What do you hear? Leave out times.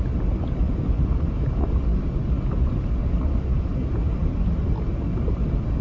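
Steady underwater ambience: a deep, muffled rumble of water heard from below the surface, unchanging throughout, with scattered faint small ticks.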